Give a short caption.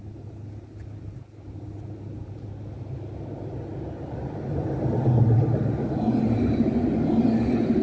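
Tram passing close by.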